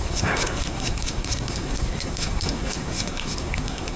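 Irregular small clicks and ticks of a hex screwdriver turning small black machine screws into a carbon-fibre gimbal plate, tightening them a little at a time.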